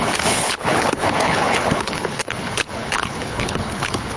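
Hard rain falling: a steady hiss with irregular sharp clicks of drops striking and dripping close by, several a second.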